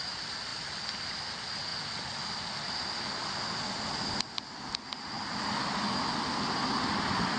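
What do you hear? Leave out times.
Steady outdoor background hiss with an even high whine.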